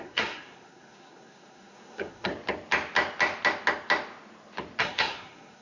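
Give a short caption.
Ball-peen hammer tapping gasket paper against the edge of a tractor thermostat housing held in a vise, cutting out a new gasket.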